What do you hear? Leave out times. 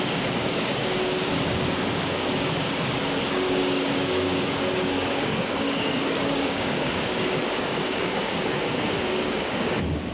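Stream rushing in white-water cascades over rocks: a steady, even rush of falling water.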